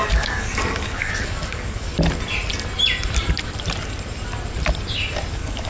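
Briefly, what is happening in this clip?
Birds chirping now and then over wet squelches and clicks of hands working a thick marinade into chicken pieces in a steel bowl.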